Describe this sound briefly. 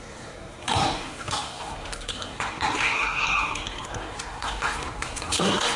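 Eating rice and curry by hand: fingers mixing and scraping soft rice on a plate, with chewing and a handful of sharp clicks and knocks. A faint steady hum runs underneath.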